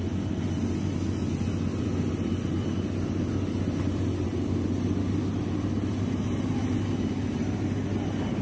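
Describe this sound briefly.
Steady jet turbine noise on an airport apron: a loud low hum with thin, high, steady whining tones.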